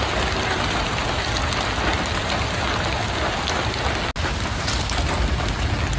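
Steady light rain falling, with scattered small drop ticks; the sound cuts out for an instant a little over four seconds in.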